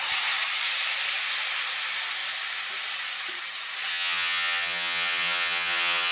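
Hot mustard oil sizzling in a kadhai as chopped brahmi leaves are dropped onto frying potato slices. The sizzle is loudest as the greens land, settles to a steady hiss, and swells again briefly about four seconds in.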